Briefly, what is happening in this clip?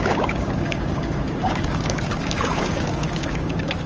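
A harbour tug's diesel engine running with a steady low hum across the water, while small waves lap and splash against the quay.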